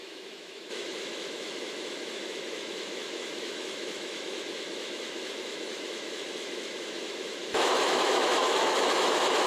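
JNR Class DE10 diesel-hydraulic locomotive's V12 diesel engine running as the locomotive rolls slowly past. The sound grows louder in two sudden steps, the second and much larger about seven and a half seconds in, as the locomotive comes close.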